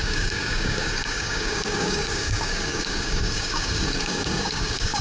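Underwater ambience among coral: a steady low rumble of water with many scattered sharp clicks and crackles, several a second.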